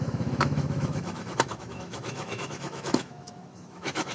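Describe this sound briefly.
Screw cap of a plastic engine-oil jug being twisted open by hand: a steady rasping scrape of plastic on plastic.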